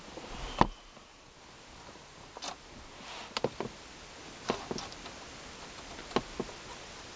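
Scattered light clicks and knocks of a car-stereo wiring harness being handled behind a truck's dashboard, over a steady hiss; the sharpest knock comes about half a second in.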